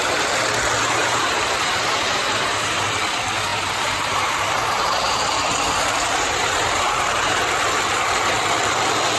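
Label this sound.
model train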